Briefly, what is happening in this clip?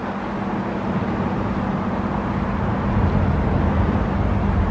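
Steady low engine drone from the ro-ro passenger ferry AOI heard across the water, with wind rumbling on the microphone.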